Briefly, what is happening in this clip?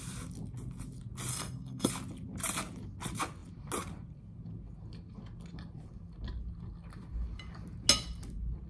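Close-miked chewing of toasted garlic bread and spaghetti, with a steady run of small crunches.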